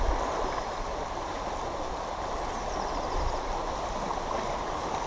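Fast, shallow river water rushing over stones: a steady noise, with one sharp click a little before the end.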